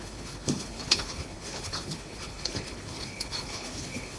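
Scattered small clicks and knocks of speaker wire being handled and pushed into an amplifier's spring-clip speaker terminals, the sharpest click about a second in.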